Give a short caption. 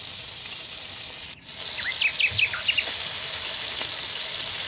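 Chicken cutlets frying in hot oil in a pan, a steady sizzle. Several times, a bird breaks in with short runs of quick high chirps.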